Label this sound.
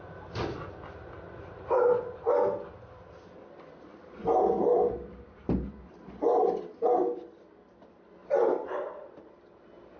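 dog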